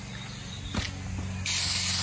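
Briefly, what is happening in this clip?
Aerosol can of foaming glass cleaner spraying onto a truck's front grille in long hissing bursts.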